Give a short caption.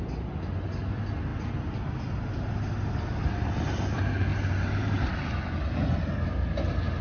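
Road traffic on a busy street: steady engine and tyre noise from passing vehicles.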